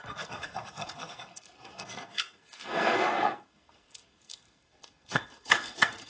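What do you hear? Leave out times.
Knife sawing through the crisp, baked malsouka (brik pastry) crust of a tajine: runs of dry crunching and rasping strokes with short pauses, a few strokes longer and louder than the rest. The crunch shows the pastry top is baked crisp.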